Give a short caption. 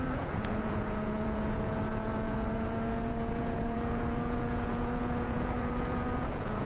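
Yamaha sport motorcycle's engine at highway speed under a steady rush of wind noise.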